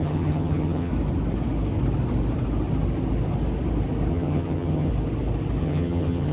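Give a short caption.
Sampo-Rosenlew 2055 combine harvester running steadily as it cuts and threshes barley: a constant low engine drone with the machine's rushing mechanical noise over it.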